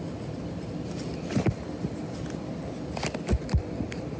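Pencil drawing on paper laid on a stone countertop: quiet scratching with a few short taps and knocks, the loudest about one and a half seconds in and several more near three and a half seconds.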